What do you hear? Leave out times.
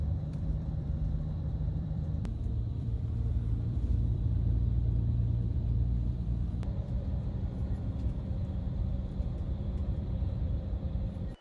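Engine drone and road rumble heard from inside a moving coach bus, steady throughout, with the engine note shifting a few times.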